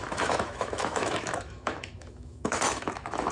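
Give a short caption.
Rummaging through makeup products: small plastic containers and compacts clicking and clattering against each other in several quick bursts.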